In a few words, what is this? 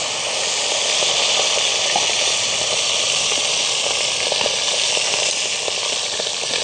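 deep frying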